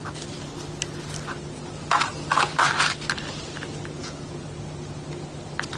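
Cardstock and paper pieces handled on a craft mat: a few short taps and paper rustles about one and a half seconds in, over faint room tone with a steady low hum.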